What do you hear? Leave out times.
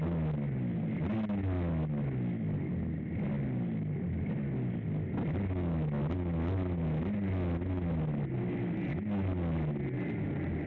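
Suzuki RGV250 two-stroke V-twin race engine heard from a fairing-mounted camera.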